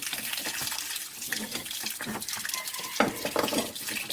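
Tap water running steadily into a metal sink basin, with a few knocks and clinks of tools being handled, the loudest about three seconds in.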